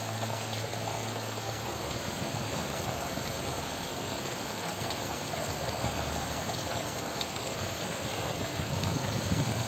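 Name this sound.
rain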